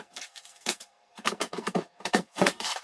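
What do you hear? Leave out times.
Clear plastic tackle boxes of fishing lures clattering and knocking against each other and the shelves as they are taken out of a cabinet. It is an irregular run of quick sharp clicks and knocks.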